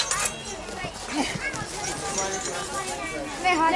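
Steel swords clashing with a metallic ring at the start, followed by the murmur of onlookers' voices.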